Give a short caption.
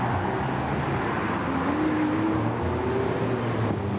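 Steady street traffic noise, with no gaps.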